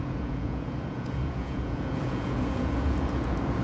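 Steady low background hum in a room, with a few faint mouse clicks near the end.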